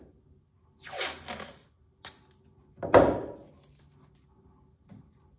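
Masking tape pulled off the roll and torn in two short ripping bursts, the second louder, with a light click between them.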